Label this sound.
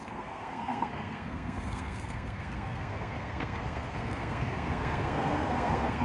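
traffic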